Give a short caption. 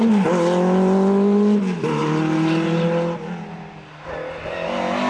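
Historic rally cars passing one after another at racing speed, among them a Ford Escort RS1800 and a BMW M3 E30. Each engine revs hard, rising and falling through quick gear changes, with tyre squeal as the cars slide through the bend.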